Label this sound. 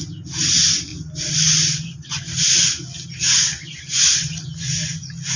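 broom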